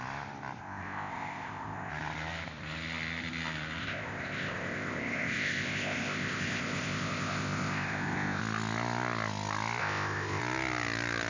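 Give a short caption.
Dirt bike engine revving hard under load on a steep, rutted uphill climb, its pitch rising and falling again and again.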